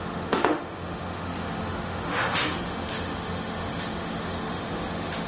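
A film clapperboard snapped shut once, about half a second in, marking the take. After it, a steady low room hum with a few faint rustles.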